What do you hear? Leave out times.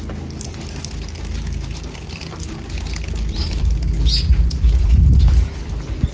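Outdoor ambience.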